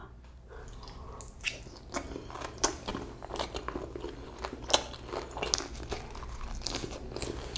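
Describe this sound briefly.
Close-up eating sounds: a person chewing food with crisp crunching bites and wet mouth clicks, over a steady faint low hum.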